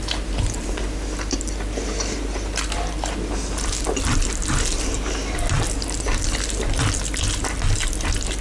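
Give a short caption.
A person eating rice and curry by hand: close-up chewing and lip smacks in an irregular run of short clicks.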